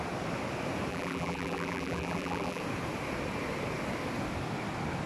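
A flood-swollen river rushing over rocks: a steady, even rush of water.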